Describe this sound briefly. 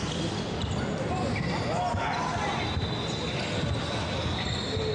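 Live basketball game in a gym: a ball bouncing on the hardwood floor, short high sneaker squeaks, and indistinct calls from players and onlookers, all echoing in the large hall.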